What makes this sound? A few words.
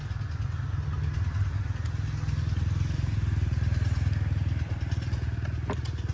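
motorbike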